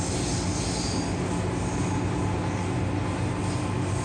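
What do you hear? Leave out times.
Inside an MTR Island Line M-Train electric metro car running at speed: a steady rumble of steel wheels on rail under a low traction hum, with occasional clicks from the track.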